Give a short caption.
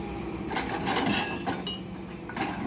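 Hitachi hydraulic excavator's diesel engine running steadily while its grapple handles logs onto a truck bed, with a series of sharp wooden knocks and clunks as the logs strike the load and each other.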